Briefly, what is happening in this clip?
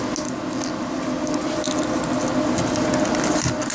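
Plastic LEGO plates and bricks clicking and rattling as they are handled and pressed together by hand: scattered light clicks.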